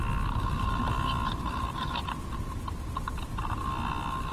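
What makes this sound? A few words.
electric motor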